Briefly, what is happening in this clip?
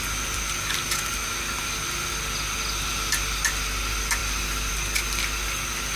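Insects trill steadily on several fixed high notes as a night ambience.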